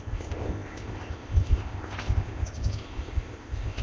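A pony walking on a grass verge: soft, irregular hoof footfalls over a steady low rumble.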